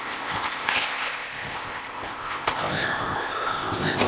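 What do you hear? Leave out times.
Ice hockey skates scraping and carving on rink ice, with sharp clacks of sticks and puck throughout.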